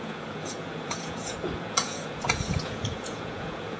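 A metal spoon scraping and clinking against a steel bowl while eating, with a few sharp clinks about halfway through, over a steady low hum.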